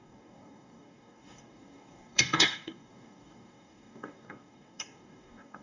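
A soldering iron and solder set down with a short clattering clink about two seconds in, followed by a few light clicks and a sharp tap as a small perfboard is handled and laid on the bench.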